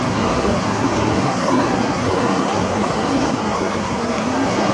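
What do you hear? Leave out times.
Running noise of a rubber-tyred AZUR metro train, heard from inside the car as it leaves a station and runs through the tunnel. A steady rush comes with a constant hum of several tones from the train's drive.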